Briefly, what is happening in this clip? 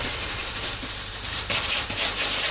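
A paintbrush scrubbing oil paint onto a painting board in quick, short back-and-forth strokes, a dry scratchy rubbing.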